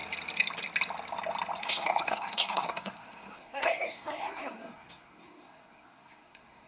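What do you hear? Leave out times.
Water running into an aluminium cup, with clinks and knocks of the cup against other things, and a couple of brief children's voices.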